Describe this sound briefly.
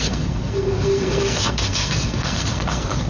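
A few faint, brief paper rustles as a picture book's pages are handled and held up, over quiet room tone.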